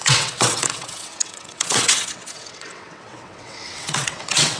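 Handling noise from an HP ProBook 450 G8 laptop's screen assembly and plastic housing as a stubborn part is worked loose: about five sharp clicks and knocks, with light scraping between them.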